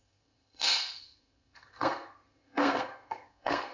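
Sharp plastic clicks and snaps, five in about three seconds with the first the loudest, from handling the charging case of JBL Tune 115 wireless earbuds.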